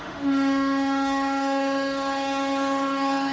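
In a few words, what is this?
train horn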